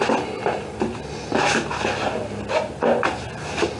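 A 10-inch drywall taping knife beating and scraping joint compound in a plastic mud pan: irregular clicks and knocks of the blade against the pan, with a longer scrape a little under two seconds in.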